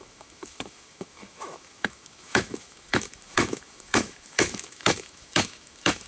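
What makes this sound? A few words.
knife batoning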